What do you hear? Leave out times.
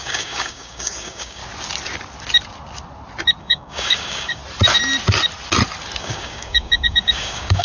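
Hand digging tools scraping and chopping into dry forest soil.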